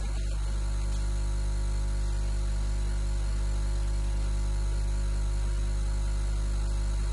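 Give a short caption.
Steady electrical mains hum and buzz: a low hum with a long ladder of evenly spaced overtones, unchanging in pitch and level.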